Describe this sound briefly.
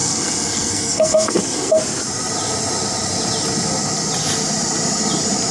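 Steady high chorus of insects.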